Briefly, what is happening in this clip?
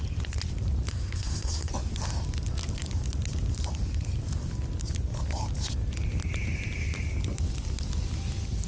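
Hand squeezing and kneading a mashed-potato dough in a metal bowl: soft squishing with many small irregular clicks and crackles, over a steady low rumble.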